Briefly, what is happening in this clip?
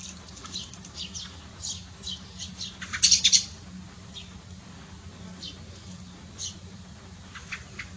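Small birds chirping in many short, high calls.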